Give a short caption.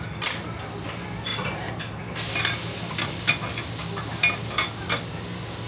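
Yakisoba noodle cake sizzling on a hot steel teppan griddle, with a metal spatula scraping and clicking against the plate several times, over a steady low hum.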